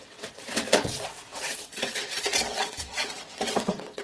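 A cardboard graphics-card box being handled and opened by hand: irregular light knocks, taps and scraping of cardboard as it is turned and worked open.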